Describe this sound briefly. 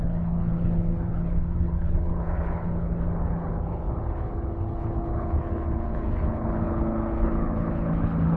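Engine drone of a low-flying aircraft passing over.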